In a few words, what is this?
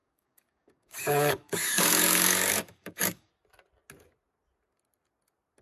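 impact driver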